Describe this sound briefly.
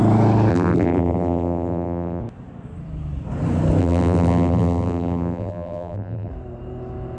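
Rally cars at full throttle on a gravel stage, the engine note climbing and dropping through gear changes, with a few sharp cracks.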